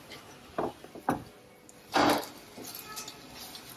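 Wooden spatula knocking and scraping against a nonstick frying pan as slices of egg-soaked bread are moved about: a few soft separate knocks, the loudest about two seconds in, with fainter light taps after it.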